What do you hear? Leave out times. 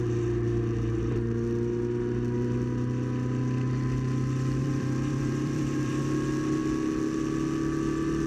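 Motorcycle engine running steadily in sixth gear under a rush of wind noise.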